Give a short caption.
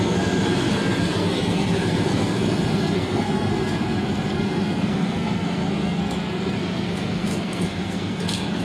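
Rail Polska M62M diesel locomotive running past at close range.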